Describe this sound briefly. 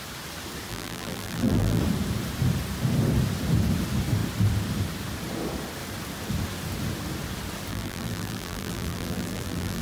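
Torrential rain pouring steadily.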